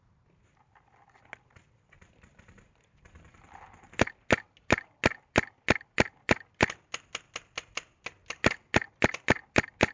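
Shocker RSX electropneumatic paintball marker firing a rapid, even string of about thirty shots, roughly four to five a second, starting about four seconds in.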